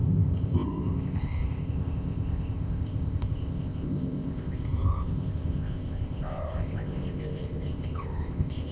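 Baby monkeys giving several short, high-pitched calls, spaced a second or more apart, over a steady low rumble.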